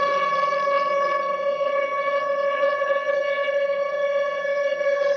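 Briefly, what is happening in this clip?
Air-raid warning siren wailing.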